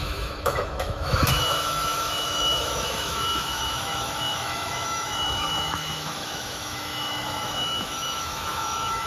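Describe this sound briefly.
Powered-up Hartford She Hong vertical machining center humming steadily, with several constant high whining tones.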